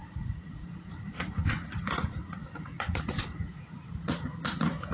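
Light plastic clicks and taps, a dozen or so, as the lid of a plastic electrical junction box is fitted on and its screw set in place by hand.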